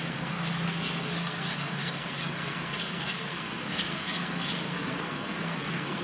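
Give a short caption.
Forest ambience.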